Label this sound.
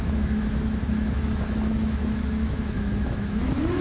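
drone motors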